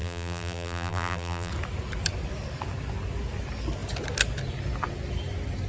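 Steady low outdoor rumble with a few sharp clicks of a fishing rod and spinning reel being handled, the loudest about four seconds in.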